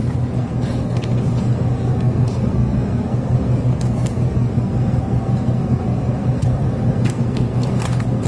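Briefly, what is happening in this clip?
A steady low hum, with scattered small clicks and scrapes of a plastic spoon scooping rice, and the sounds of someone chewing.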